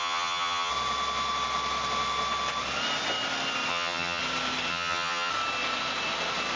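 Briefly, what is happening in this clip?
GMC Topkick trash truck with a NEW-WAY Mamba side-load body running at a standstill, with a steady mechanical whine over the engine noise.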